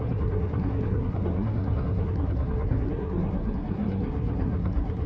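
A small boat's hand-cranked engine running steadily under way, its exhaust firing in a rapid, even rhythm.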